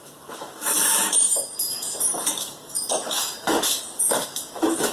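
Household clatter from someone moving about a kitchen: irregular knocks, rustles and light metallic clinks, with a brief high jingling about a second in.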